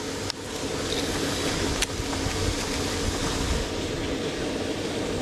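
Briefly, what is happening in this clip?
Boat engine running steadily at an even speed, a constant drone.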